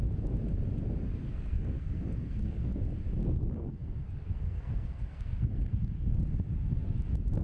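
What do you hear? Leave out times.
Wind buffeting the microphone outdoors, a steady low rumble that rises and falls slightly.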